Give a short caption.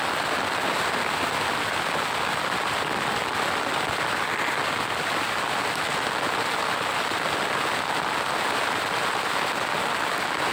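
Monsoon rain falling steadily, an even hiss of drops.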